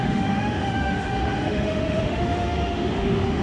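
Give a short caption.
A metro train runs through the underground station with a steady rumble, its motor whine rising gradually in pitch as it accelerates away.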